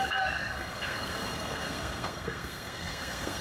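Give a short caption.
A New Jersey Transit train passes at speed.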